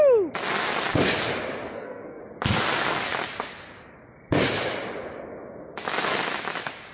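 Consumer aerial fireworks bursting overhead: about six loud booms at irregular intervals of one and a half to two seconds, each with a long fading tail.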